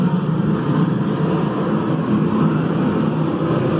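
Gas burner of a powder-coat curing oven burning with a steady, even noise.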